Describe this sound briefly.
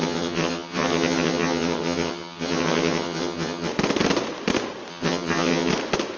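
Masses of firecrackers going off in a dense, unbroken rapid crackle of bangs that never lets up.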